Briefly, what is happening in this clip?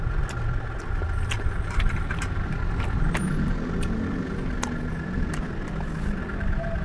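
A steady low rumble with a faint steady hum behind it, overlaid with scattered light clicks and taps from eating: a spoon on a bowl, handling of food.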